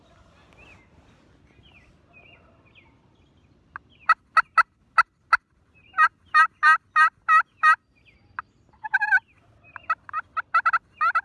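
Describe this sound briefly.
Loud turkey yelping.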